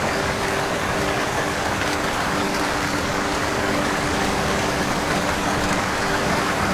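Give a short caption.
Steady rain, an even hiss of drops falling on a surface, with faint low steady tones underneath.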